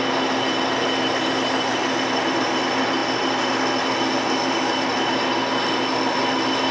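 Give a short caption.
Metal lathe running steadily while a boring bar cuts inside a bore of a part held in a four-jaw chuck.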